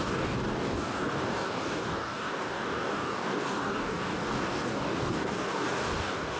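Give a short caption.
Steady rush of rough sea surf, mixed with wind noise on the microphone.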